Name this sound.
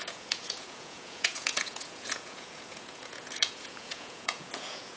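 plastic packaging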